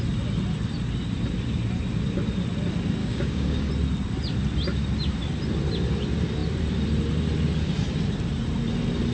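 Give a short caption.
Evening outdoor ambience: a low steady rumble, with birds giving short rapid series of high chirps a few times.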